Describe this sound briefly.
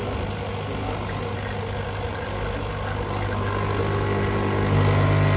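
Espresso machine pump humming steadily while a shot brews through a bottomless portafilter.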